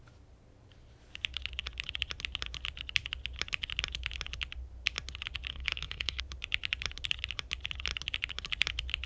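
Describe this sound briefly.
Typing on a Bakeneko60 mechanical keyboard with lubed Hyperglide Black linear switches, an aluminium plate and thick dye-sublimated PBT Cherry-profile keycaps: fast, steady key strokes.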